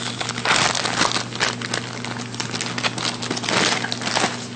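Paper rustling and crinkling in irregular bursts as a handmade altered notebook is handled and opened.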